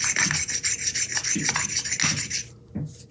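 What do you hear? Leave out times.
Abrasive stone rubbed in quick back-and-forth strokes over the shank of a steel Morse taper adapter, a continuous scratchy rasp, stoning down the taper's high spots.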